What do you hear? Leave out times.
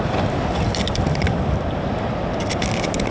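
A dull knife filleting a striped bass on wooden planks.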